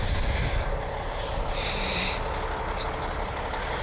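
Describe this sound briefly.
Heavy truck's engine running, a steady low rumble with a faint constant hum.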